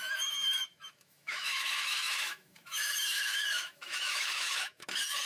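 A child's high, breathy voice imitating a train whistle, in about five bursts of a second or so each with short gaps between them.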